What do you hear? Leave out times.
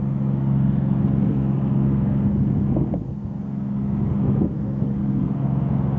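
A boat engine running at a steady pitch, with wind on the microphone and a few light knocks.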